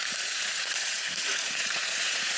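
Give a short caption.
Bacon-stuffed brook trout frying in cast iron skillets over a campfire, a steady sizzle. A few sharp clicks come through it as metal tongs turn the fish in the pan.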